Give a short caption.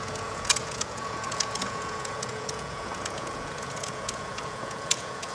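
Hard plastic wheels of a pedal go-kart and a towed wagon rolling over asphalt.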